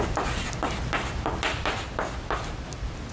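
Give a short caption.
Chalk writing on a blackboard.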